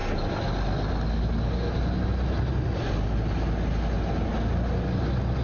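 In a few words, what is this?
boat engine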